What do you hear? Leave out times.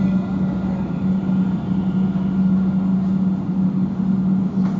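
Alstom Citadis tram running along the street, heard from inside the passenger cabin: a steady low hum over rolling rail noise.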